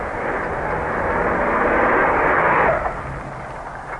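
A full-size pickup truck driving up and pulling to a stop. Its engine and tyre noise grows louder, then drops away about three seconds in.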